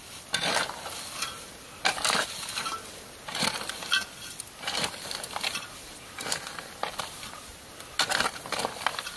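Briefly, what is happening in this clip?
Irregular clinks, knocks and scraping rustles of things being handled by hand, in short separate strokes with brief gaps between them.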